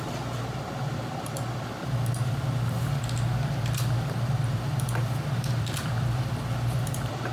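Scattered clicks of computer keyboard keys, a few at a time with pauses, over a steady low hum that grows louder about one and a half seconds in.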